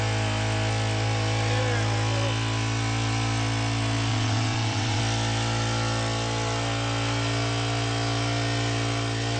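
Honda gasoline water pump's small engine running at a steady speed.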